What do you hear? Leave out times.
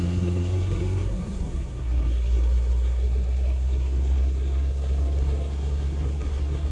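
Freshly rebuilt Mitsubishi 4D55T 2.3-litre four-cylinder turbo-diesel pulling the vehicle along the road, heard from inside the cabin.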